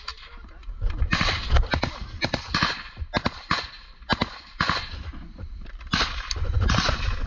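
Firefight with suppressed AK-type rifles: many sharp shots and cracks at irregular intervals, the loudest cluster about a second in, with brush and grass rustling between them.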